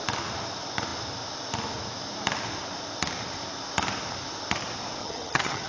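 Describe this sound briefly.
A basketball dribbled on a hardwood gym floor.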